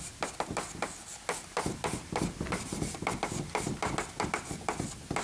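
Handwriting or drawing on a writing surface: a faint, irregular run of short taps and scratches, several a second.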